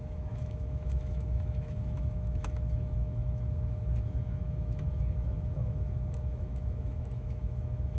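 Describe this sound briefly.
Airliner cabin noise while taxiing after landing: the jet engines' steady low rumble with a constant whine.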